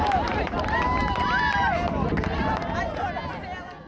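Excited high-pitched shouting and cheering of young players celebrating a goal, with a couple of long held shouts about a second in and scattered sharp claps, fading out near the end.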